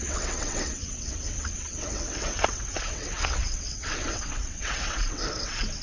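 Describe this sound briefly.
Night insects, crickets among them, trilling steadily at a high pitch, with a few scattered footsteps, rustles and clicks close by.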